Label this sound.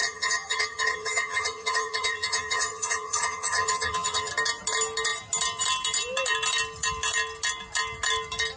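cowbell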